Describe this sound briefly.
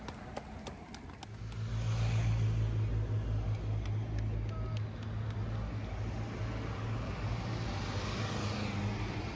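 Cars of a slow motor procession passing close by, engine and tyre noise over the street's hum.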